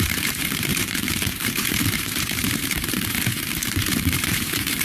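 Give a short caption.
Steady rain falling, a continuous hiss threaded with many individual drops ticking sharply.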